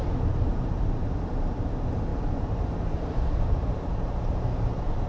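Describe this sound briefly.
Steady low rumble of a car driving along at road speed, heard from inside its cabin.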